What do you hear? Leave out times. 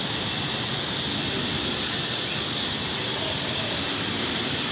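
Steady outdoor background noise, an even hiss and hum with a steady high band, with faint short high chirps now and then.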